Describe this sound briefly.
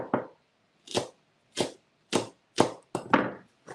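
Cutco kitchen knife chopping green onions on an end-grain wooden cutting board.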